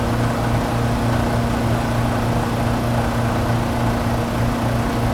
Osaka, Shitennoji Temple, Gokuraku-jodo Garden - water pump
a water pump chugging away in the peaceful Gokuraku-jodo Garden. Birds trying to break through with their chirps.
31 March, ~12:00